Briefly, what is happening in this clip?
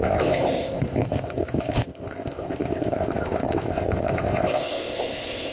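Scuba diver breathing through a regulator, heard muffled through a GoPro's underwater housing.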